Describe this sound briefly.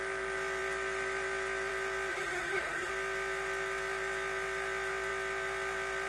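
Van de Graaff generator running: its electric motor and belt make a steady whir with a constant hum tone, as the dome holds a charge strong enough to make a wig's hair stand on end.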